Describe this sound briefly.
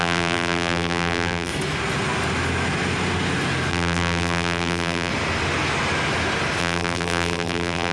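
Diesel engine of a Mercedes-Benz OF 1318 city bus running steadily under way.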